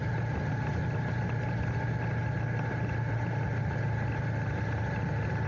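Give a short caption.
Royal Enfield Interceptor 650's parallel-twin engine running at a steady pitch, picked up close by a handlebar-mounted camera.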